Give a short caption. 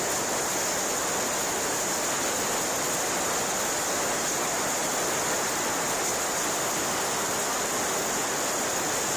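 Heavy hail falling: a steady, dense rush of hailstones striking gravel and the plastic sheeting of greenhouses, with no let-up.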